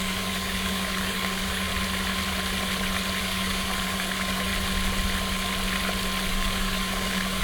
at the pond in a small village of Zlotniki. An artificial pond with a fountain in the center. sound of the splashing water and operating pump. plane flies by. (roland r-07)